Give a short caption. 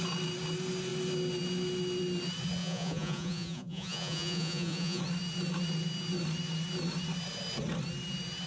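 Kobalt 24V cordless drill with a spade bit boring through a wooden truck-bed floorboard, the motor whining and its pitch dipping and rising as the bit bites.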